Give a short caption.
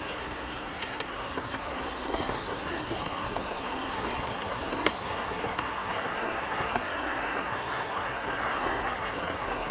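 Local freight train behind a Reading S-2 switcher rolling past.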